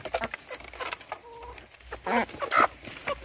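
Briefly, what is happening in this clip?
A flock of village chickens clucking as they feed, with many sharp taps of beaks pecking mash off a trough.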